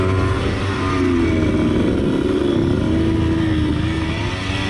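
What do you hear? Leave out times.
Suzuki TS100 two-stroke single-cylinder dirt bike engine under way. Its pitch rises and falls again and again as the throttle is opened and eased off.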